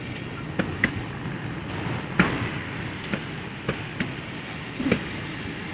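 Irregular light taps and clicks, about ten in all, the loudest about two seconds in, as hands and a thin wire work wet cement into duck-shaped moulds.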